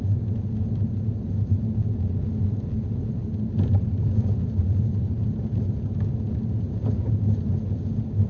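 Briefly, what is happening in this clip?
Steady low rumble of a vehicle driving along a snow-covered road.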